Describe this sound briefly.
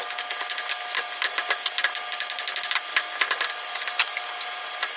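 A large kitchen knife cuts through a raw taro root on a cutting board in half a dozen separate strokes, each ending in a knock on the board.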